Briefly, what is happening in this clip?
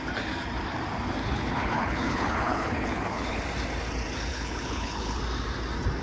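Outdoor background noise.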